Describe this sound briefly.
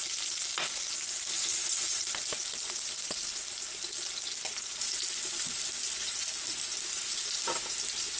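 Sliced onion, scallion and green bell pepper sizzling in a metal pot, stirred with a metal slotted spoon that scrapes and clicks against the pot.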